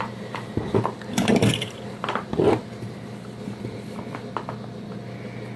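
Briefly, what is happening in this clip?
Fingers handling small bent-wire earring pieces: soft scattered clicks and rubbing.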